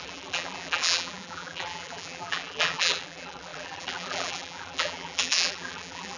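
Parts of a pop-up display frame being snapped together: a handful of sharp hard clicks in ones and close pairs, the loudest about a second in, in the middle and near the end.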